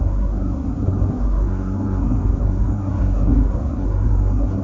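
A steady low hum of a motor or appliance, with light scraping of a steel spoon against a nonstick pan as thick chilli sauce is scraped out into a bowl.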